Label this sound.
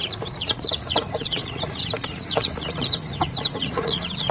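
chicks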